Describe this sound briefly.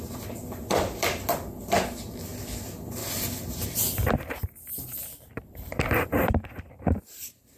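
Irregular knocks and light clatter from things being handled close to the phone.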